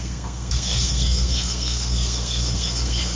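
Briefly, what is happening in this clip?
Cloth rubbing fine polishing compound over a painted plastic model car body.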